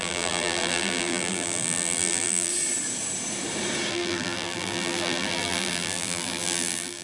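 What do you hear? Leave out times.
Locomotive-hauled passenger train rounding a curve close by, its wheels squealing against the rails in several high, shifting tones as the long rake of coaches rolls past, over a dense rumble of wheels on track.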